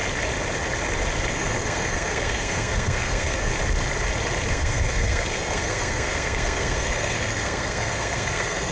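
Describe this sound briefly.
Steady, even hiss of falling water from a pond fountain's spray.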